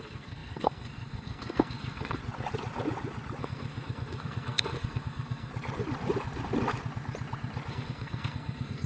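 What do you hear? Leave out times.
A small engine running steadily in the background, with a fast, even pulse. Over it come occasional splashes and squelches of feet and hands in shallow muddy water.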